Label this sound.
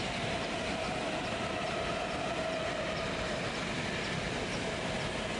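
train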